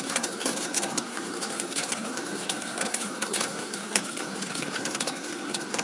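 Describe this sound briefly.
Hand tap cutting threads in a small metal bar held in a bench vise: a run of rapid faint clicks and ticks as the tap is turned and backed off, over a steady faint hum.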